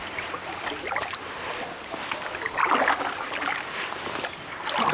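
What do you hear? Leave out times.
Kayak paddle strokes.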